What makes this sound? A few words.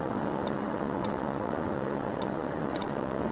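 car engine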